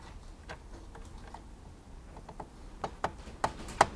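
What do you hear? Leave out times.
A few small, sharp plastic clicks and taps from a car instrument cluster as a gauge needle is pressed back onto its spindle and adjusted by hand.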